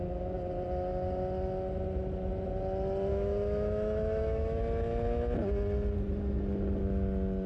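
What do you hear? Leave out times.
BMW S1000R inline-four with an Akrapovic full exhaust, heard on board while riding.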